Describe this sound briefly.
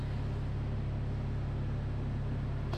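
Loud, steady machine hum with a deep drone from running kitchen equipment, with a few light clicks.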